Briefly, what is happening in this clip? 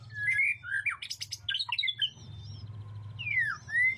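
White-rumped shama (murai batu) singing: a varied string of clear whistled glides, rising and falling, mixed with runs of quick repeated notes.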